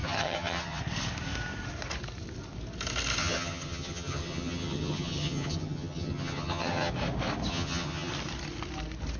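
Sandy soil poured into a plastic mesh sieve, grains hissing and crackling on the wire screen in a few pours, the loudest a sudden rush about two and a half seconds in.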